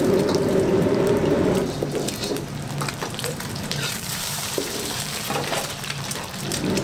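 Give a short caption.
Several eggs frying in hot oil in a black wok: steady sizzling and crackling.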